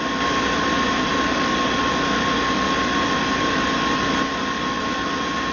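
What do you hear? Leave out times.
Small brushed DC motor on a toy borewell drilling rig running steadily with a high whine, its loudness stepping up and down several times.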